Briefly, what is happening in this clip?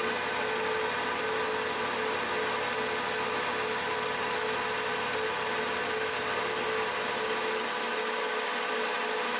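Milling machine running steadily with a small end mill cutting aluminium around the small end of a model engine connecting rod, at an even, unchanging pitch.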